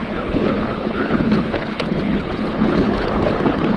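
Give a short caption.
Mountain bike riding down a dry dirt singletrack: tyres rolling and crunching over the dirt, with wind rushing over the camera microphone and occasional small clicks and rattles.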